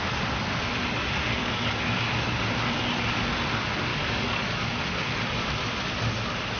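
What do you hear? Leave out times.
Model railway freight train, a diesel locomotive hauling wagons, running along the track.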